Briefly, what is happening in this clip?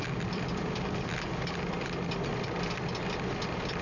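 Inside the cabin of a Citroën Visa II Spécial, its air-cooled flat-twin engine runs steadily as the car drives along, with road noise and frequent small clicks and rattles from the car.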